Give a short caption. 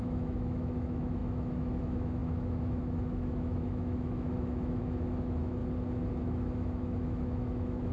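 Airbus A319 cabin noise from a window seat over the wing: the steady drone of the jet engines and rushing airflow during the descent, with a low hum underneath.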